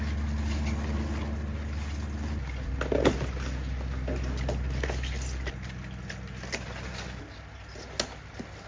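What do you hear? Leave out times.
Handling noises as white PVC hydroponic channels and pak choy plants are moved about on a wooden bench: scattered knocks, scrapes and leaf rustling.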